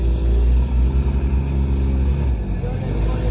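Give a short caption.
Sports-car engine idling.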